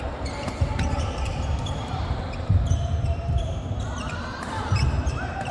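Busy badminton hall: scattered thuds and sharp racket-and-shuttlecock hits, a few shoe squeaks on the court floor about four seconds in, and a background of many voices in the large room.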